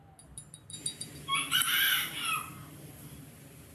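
A few light metallic clicks as two wood screws are set down on a rubber mat, then a loud, harsh bird call lasting about a second, starting about one and a half seconds in.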